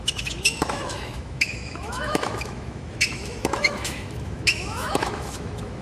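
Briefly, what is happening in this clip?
Tennis rally.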